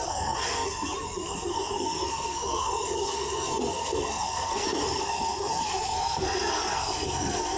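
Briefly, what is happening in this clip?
Paddy thresher running steadily as rice straw is fed through it: a constant machine hum under a rushing hiss of threshed grain and chaff pouring out.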